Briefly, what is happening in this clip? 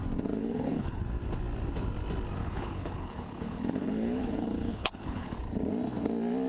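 KTM 250 EXC two-stroke enduro engine being ridden on a dirt trail, its pitch climbing and dropping again and again as the throttle opens and closes.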